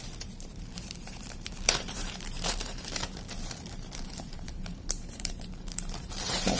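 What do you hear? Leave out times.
Small plastic bags of diamond painting drills crinkling and rustling as they are handled, with a few sharp clicks.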